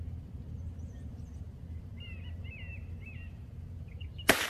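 Birds chirping over a quiet rural background, then a single sharp .22 LR rifle shot from a Tikka T1x rimfire near the end, with a trailing echo.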